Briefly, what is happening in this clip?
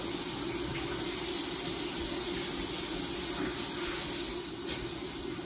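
Shower running behind a glass door: a steady hiss of water spray falling in the stall, with a few faint knocks.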